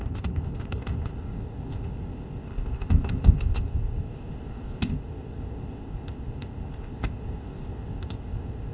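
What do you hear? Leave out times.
Scattered clicks of a computer keyboard being typed on, a few at a time with pauses.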